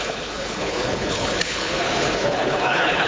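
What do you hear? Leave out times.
Several people's voices talking and calling out at once in a sports hall, a steady mix of chatter with no single clear speaker.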